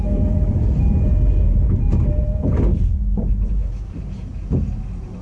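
E233-series commuter train's doors opening at a station stop. The door chime sounds twice over the clunk of the door mechanism, and platform noise comes into the car all at once.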